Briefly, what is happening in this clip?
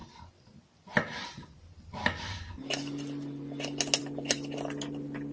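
Kitchen knife cutting raw potatoes on a cutting board: irregular knocks and taps of the blade striking the board.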